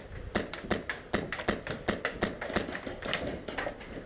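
Ares Amoeba AM-013 airsoft rifle with a PolarStar Jack high-pressure-air engine firing repeated single shots, about three a second, as sharp snapping cracks. The shots stop after about three seconds, with a couple of fainter clicks after.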